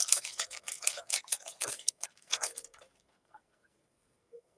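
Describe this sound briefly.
Plastic wrapper of a Magic: The Gathering booster pack crinkling and crackling as it is handled and torn open by hand. The crackling comes in two spells.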